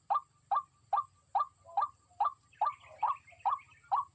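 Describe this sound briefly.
White-breasted waterhen calling.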